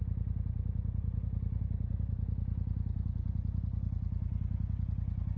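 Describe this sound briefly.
2018 Polaris RZR XP Turbo's turbocharged twin-cylinder engine idling steadily.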